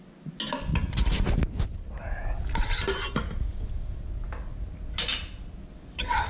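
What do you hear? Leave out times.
Metal serving spoon and fork scraping and clinking against stainless steel pots and a plate as pasta is dished out. The clinks and scrapes come thick and fast for most of the time.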